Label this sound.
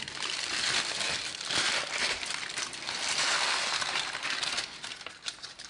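aluminium foil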